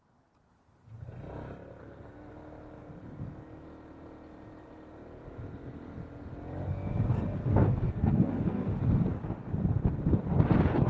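Honda ADV150 scooter's 149 cc single-cylinder engine, heard from about a second in, running steadily at first and then accelerating with the scooter under way, with wind noise on the microphone growing louder toward the end.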